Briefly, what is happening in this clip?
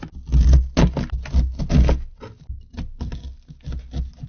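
Chef's knife cutting kernels off an ear of super sweet corn: the blade scrapes down the cob and knocks on the cutting board in a rapid run of short cuts, with a few brief pauses.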